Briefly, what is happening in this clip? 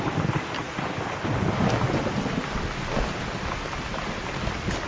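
Steady heavy rain with low rolls of thunder that swell and fade several times.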